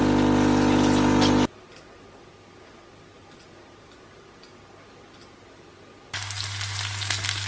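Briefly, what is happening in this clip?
A coffee machine running as it dispenses a frothy milky drink into a glass.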